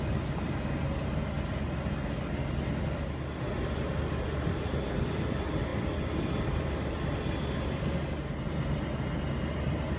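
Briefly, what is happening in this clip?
Fishing boat's engine running steadily, a low drone under a haze of wind and water noise.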